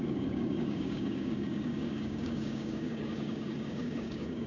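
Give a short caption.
Scale RC crawler's electric motor and gear drivetrain running steadily as it drives.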